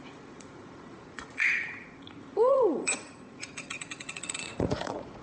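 Metal twist-off cap being wrenched off a small glass bottle of Jumex mango nectar: a sharp click with a ring, a brief rising-and-falling tone, then a quick run of ratcheting clicks as the cap turns, and a loud thump near the end.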